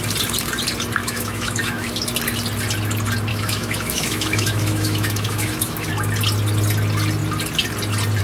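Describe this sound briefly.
Garden fountain's water splashing and dripping into a bird-bath basin, a steady patter of small irregular drips. A low hum comes and goes underneath.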